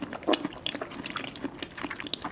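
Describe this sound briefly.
Close-miked chewing and biting of kyoho grape jelly balls: squishy, wet bites and mouth sounds with many irregular small clicks and smacks throughout.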